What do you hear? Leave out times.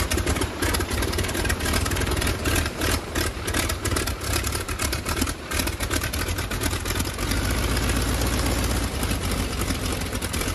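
Radial engine of a Stearman biplane running at idle with its propeller turning, a steady, loud engine note with an uneven pulsing beat.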